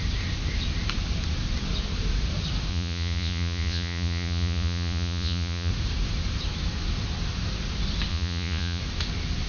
龍崗綜合訓練場, Zhongli Dist., Taoyuan City - Disabled military training ground
Disabled military training ground, Birds sound, traffic sound
Taoyuan City, Taiwan, 26 July 2017, ~06:00